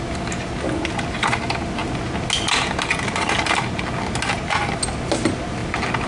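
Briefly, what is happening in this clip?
Small, sharp plastic clicks and taps as a screwdriver tip works the release pins of a Vivitar 285HV flash's plastic housing and the case shifts in the hands.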